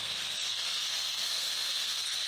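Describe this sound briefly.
WD Austerity 2-10-0 steam locomotive setting off with a train: a loud steady hiss of steam blowing from its open cylinder drain cocks.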